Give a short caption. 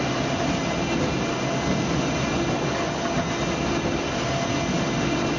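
WEIMA Spider 1500 H industrial shredder running under load as it shreds car interior trim panels: a steady, dense mechanical noise with several steady high tones over it.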